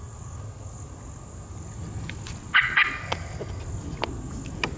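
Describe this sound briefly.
Turkey call sounding hen turkey yelps, close and loud: two long runs of about a dozen evenly spaced yelps, with a short note and a quick cluster of faster notes between them.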